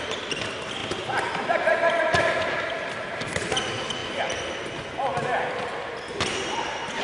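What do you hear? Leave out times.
Handballs bouncing and thudding on a wooden sports-hall floor in a large hall, with repeated short impacts throughout and players' voices behind them.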